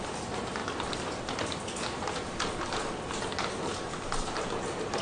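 Light rain falling: faint steady hiss with individual drops tapping irregularly.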